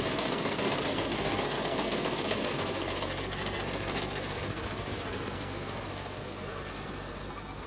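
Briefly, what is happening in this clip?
Mahindra Arjun Novo 605 DI tractor's diesel engine and its tractor-mounted Gahir Nippy45 mini combine harvester running steadily while harvesting paddy.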